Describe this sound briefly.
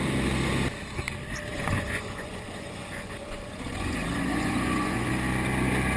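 Outboard motor of a small inflatable boat running at speed.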